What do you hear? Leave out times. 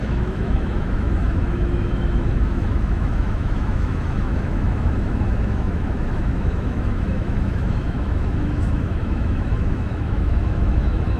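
City street ambience of road traffic.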